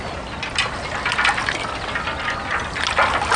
a cove full of thin broken ice sheets, clanking in the waves.
recorded with Zoom H2n set on a mossy tree, 2CH mode, windshield.
Svealand, Sverige, 9 February 2020